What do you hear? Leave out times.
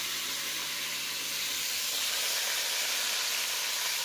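Seasoned pork joint browning in a hot pot, sizzling steadily.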